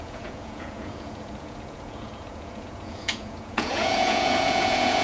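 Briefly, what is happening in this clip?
HP LaserJet P1006 laser printer warming up after a print command.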